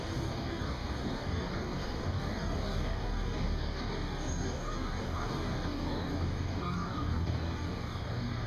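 Steady street traffic noise from passing vehicles, a continuous low hum of engines and tyres.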